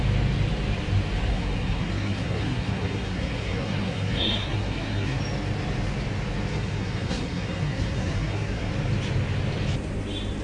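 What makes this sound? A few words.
vehicle horn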